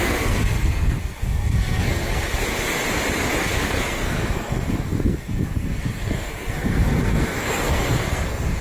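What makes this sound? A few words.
sea waves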